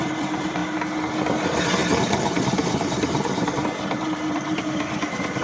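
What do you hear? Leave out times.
Motor-driven meat grinder with a large red drive wheel running empty, its mechanism giving a steady whirring hum.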